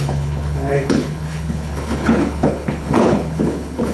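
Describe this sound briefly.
Plastic car bumper cover and its push clips being fitted by hand: scattered knocks and clicks as the panel is worked and clips are pressed into place.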